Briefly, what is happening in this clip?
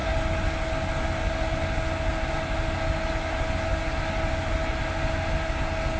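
GEU40 diesel-electric locomotive idling at a standstill: a steady low rumble with a constant hum over it.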